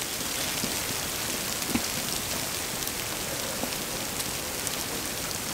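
Small wood fire in a bushbox stove crackling faintly, a few light ticks and pops over a soft steady hiss.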